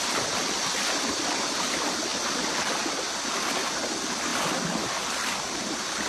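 Steady rushing of flowing river water, an even hiss with no distinct strokes.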